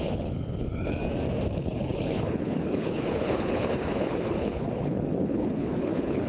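Airstream buffeting the microphone of a harness-mounted camera during paraglider flight: a loud, steady, rushing rumble.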